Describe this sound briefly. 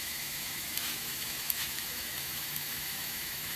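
Wheat-flour tortilla cooking in a nonstick frying pan over a low flame: a quiet, steady sizzling hiss with a few small ticks.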